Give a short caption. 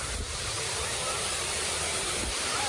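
Steady rushing of water pouring from an outfall in a stone wall down into a river, with wind buffeting the microphone in gusts.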